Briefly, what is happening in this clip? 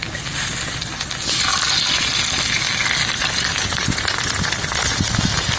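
Eggs frying in oil on a hot flat iron griddle: a steady sizzle scattered with sharp crackling pops.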